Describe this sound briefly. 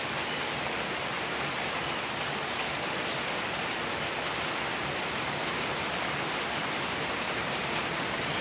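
Steady rain falling.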